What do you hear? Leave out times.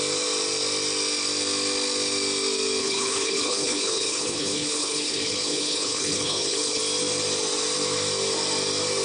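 Small bench grinder running steadily, with a metal microphone tube held against its spinning wheel.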